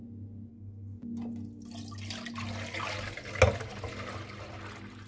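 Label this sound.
pouring liquid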